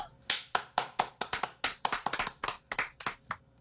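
Hand clapping: a few people clapping unevenly for about three seconds, stopping shortly before the end.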